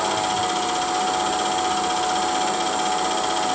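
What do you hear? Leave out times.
Steady mechanical whirr and hum with a thin whine that wavers between two close pitches, typical of a film projector running while a silent home movie is transferred.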